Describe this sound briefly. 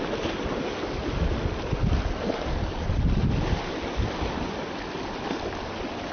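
Sea surf washing over shoreline rocks, with wind buffeting the microphone in low thumps.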